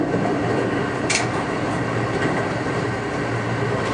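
Kintetsu rapid express train running at speed, heard from inside the car: a steady rumble of wheels on the rails, with two short sharp clicks in the first second and a half.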